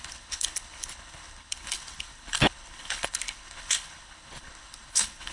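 Paper handling: faint, irregular sharp clicks and crinkles as a small paper sticker is peeled from its backing and pressed onto a paper page.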